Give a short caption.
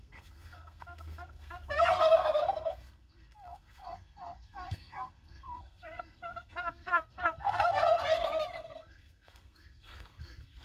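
Domestic turkey toms gobbling.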